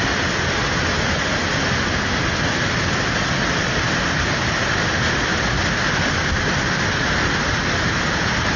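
Muddy floodwater of a flash flood rushing in a steady, unbroken roar of churning water, with a low thump about six seconds in.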